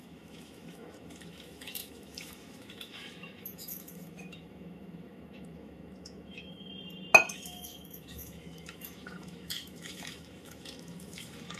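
Steel ladle stirring thick, lumpy flour-and-buttermilk batter in a stainless steel bowl: soft stirring and scraping with small clicks, and one sharp clink of the ladle against the bowl about seven seconds in, over a faint low hum.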